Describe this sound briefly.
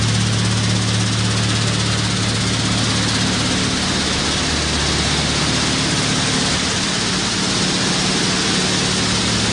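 Steady machinery noise: a low engine-like hum that shifts in pitch a few times, over a loud, even hiss.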